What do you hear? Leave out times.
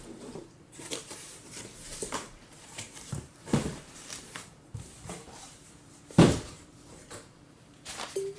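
Plastic wrapping crinkling and tearing as trading card boxes and packs are opened by hand, with scattered sharp knocks.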